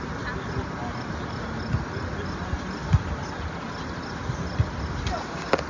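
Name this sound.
insect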